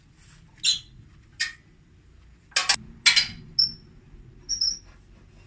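Metal clanks and knocks as a small trailer wheel is handled and fitted onto the steel frame of a homemade band sawmill: about seven short, sharp knocks, loudest about three seconds in, a couple of them with a brief high ring.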